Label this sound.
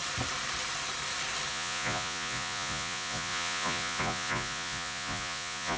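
frying food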